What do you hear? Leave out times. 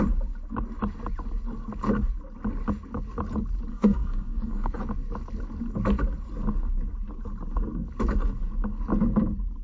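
Small boat on the water: irregular splashes and knocks of water against the hull, over a steady low rumble.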